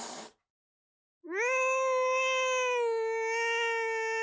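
Recorded angry-cat sounds from a cat-sound app: a brief harsh, noisy hiss that stops about half a second in, then after a short pause a long drawn-out yowl that rises at its start and then holds a steady pitch.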